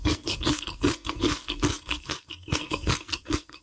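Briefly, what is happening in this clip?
Close-miked crunching and chewing of crisp, sauce-glazed fried chicken: a dense run of crackles and mouth sounds.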